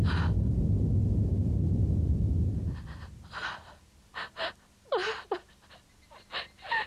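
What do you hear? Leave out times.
A woman gasping in pain, with ragged breaths and a few strained cries that rise and fall in pitch.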